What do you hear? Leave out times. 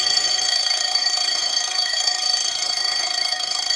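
Alarm clock ticking rapidly.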